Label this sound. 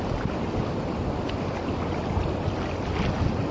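water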